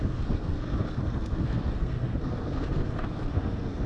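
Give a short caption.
Wind rushing over the microphone of a handlebar-mounted camera on a mountain bike riding a dirt trail, with the rumble of the tyres and scattered knocks and rattles from the bike over rough ground.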